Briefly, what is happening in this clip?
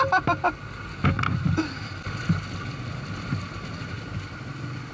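Yamaha YBR125G's single-cylinder four-stroke engine running at low speed as the bike creeps over a rough dirt and stone lane.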